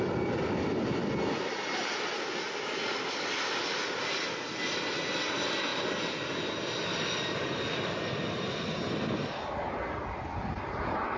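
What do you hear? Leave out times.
Four turbofan engines of a C-17 Globemaster III jet transport passing low overhead: a loud steady rush with a high whine that slowly falls in pitch.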